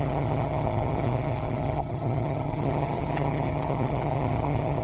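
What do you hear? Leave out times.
ATV engine running while the quad is ridden along a gravel trail, its pitch shifting up and down a few times with the throttle.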